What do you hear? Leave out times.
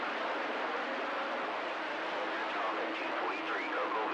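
CB radio receiver hissing with static while an incoming signal holds it open, faint unreadable voices and a couple of steady whistle tones under the noise.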